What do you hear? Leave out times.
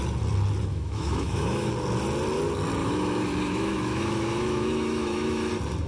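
Several demolition derby cars' engines revving up and falling back over and over, their pitches overlapping, as the cars push and ram one another.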